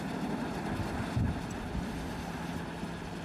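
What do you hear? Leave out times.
Iskra R9000 small wind turbine turning in a steady wind, giving only a quiet whistling from its rotor. Gusts buffet the microphone with short low thumps.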